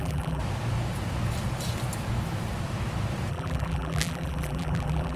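A steady low rumble with a few faint clicks, one with a thump just at the start, a small cluster about one and a half seconds in and another about four seconds in, as a gerbil drinks from the metal sipper spout of a pet water bottle.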